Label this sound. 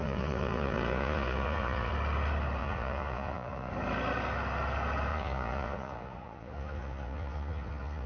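truck engine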